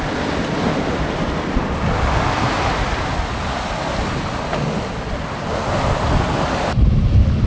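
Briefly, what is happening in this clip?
Steady rush of water along the hull of a Hallberg-Rassy 54 sailing yacht under sail at speed, with wind buffeting the microphone.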